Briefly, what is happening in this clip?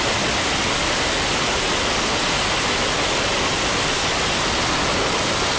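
The twin Rolls-Royce Avon turbojets of an English Electric Lightning F.6 running at high power on a static ground run. The dense, even jet noise is so loud that the microphone is overloaded, and the level stays the same throughout.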